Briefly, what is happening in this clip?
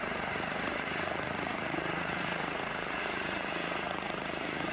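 Airbus EC145 T2 helicopter running on the ground, its twin turboshaft engines giving a steady high whine over the turning rotor.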